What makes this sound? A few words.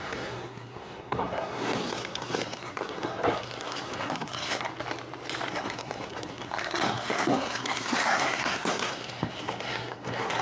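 card packs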